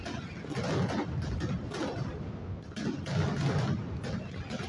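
Mascletà firecrackers going off in a dense, unbroken barrage of loud bangs.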